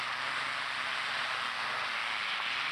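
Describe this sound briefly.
Competition pulling tractor's engine running flat out under load as it drags the weight sled, a loud steady engine noise whose pitch wavers slightly.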